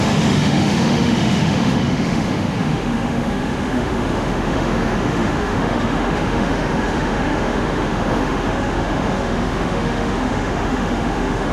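Loaded iron ore wagons rolling past, the sound easing about one and a half to two and a half seconds in as the end of the train goes by; after that a steady hum carries on from the Class 185 diesel multiple unit idling at the platform.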